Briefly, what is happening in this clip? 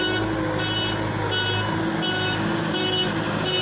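JCB 3DX backhoe loader's diesel engine running and revving up and down under load as it works the earth.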